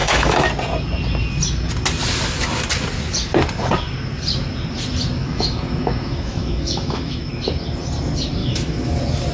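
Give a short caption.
Gloved hands working crumbly potting soil and compost into plastic nursery pots.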